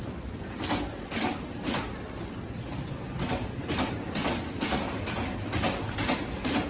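Metal wire shopping trolley being pushed across a hard store floor, its wheels rumbling steadily and the frame rattling with a clack about twice a second.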